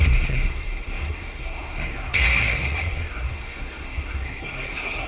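Football kicked on an indoor artificial-turf pitch: a sharp hit about two seconds in that rings briefly in the large hall, after a low thud near the start.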